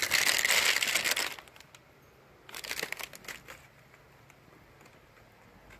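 Plastic packing wrap crinkling as it is pulled out from between the pistons of a new brake caliper. It rustles for about two seconds, then again more briefly about two and a half seconds in.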